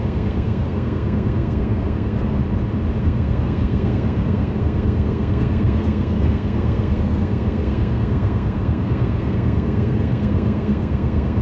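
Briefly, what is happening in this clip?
Steady road and engine noise inside a moving car's cabin, a continuous low rumble with no change.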